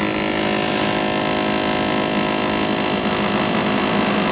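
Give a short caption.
Keurig single-cup coffee brewer running a full brew cycle: a steady electric hum from the machine.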